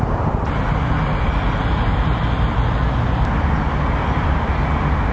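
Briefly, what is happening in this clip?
Steady outdoor background noise, heaviest in the low end, with no distinct events standing out.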